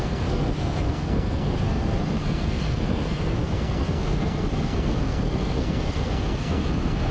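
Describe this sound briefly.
KTM 790 Duke's parallel-twin engine running at a steady cruise, mixed with a constant rush of wind and road noise.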